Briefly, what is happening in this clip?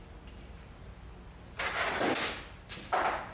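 A few short bursts of mechanical tool noise as the nuts holding the water pump housing onto a Mercury outboard gear case are run down.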